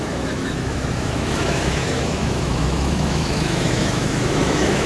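Road traffic: a motor vehicle's engine running with a low hum and tyre noise, growing slowly louder.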